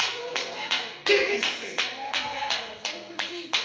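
Steady rhythmic hand clapping in praise worship, about three claps a second, with a voice calling out over it.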